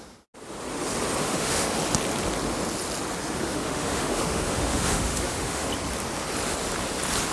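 Sea surf washing against a rocky shore, with wind buffeting the microphone; the sound is a steady rushing noise, heaviest in the low end. It drops out completely for a moment about half a second in.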